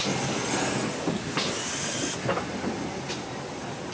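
GWR Collett 0-6-0 goods steam locomotive 3205 rolling slowly past at close range, with a steady noise and a few knocks from its wheels and motion. About one and a half seconds in there is a strong hiss of steam lasting just under a second.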